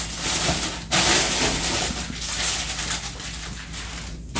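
Plastic packaging rustling and crinkling as it is handled and pulled about, in irregular bursts of noise.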